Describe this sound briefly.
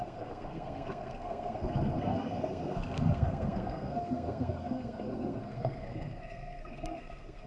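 Scuba diver breathing underwater through a regulator.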